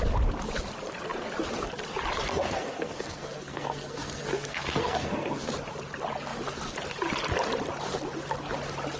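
Kayak paddle strokes, the blades dipping and splashing in the lake water with dripping and lapping between them, a louder splash every two to three seconds.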